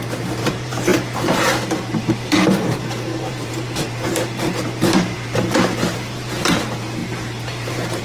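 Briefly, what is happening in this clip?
A 2.5-gallon plastic water jug being cut open by hand: irregular snips, clicks and crackles of stiff, thin plastic, over a steady low hum.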